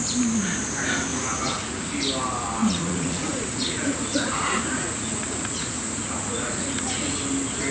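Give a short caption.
A steady high-pitched drone of insects, with scattered short chirps and faint distant voices.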